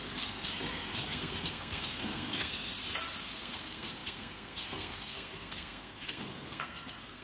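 Automatic bottle-filling line running, its pneumatic filling heads letting out short hisses of air about two or three times a second, with a longer hiss about one and a half seconds in, over steady machine noise.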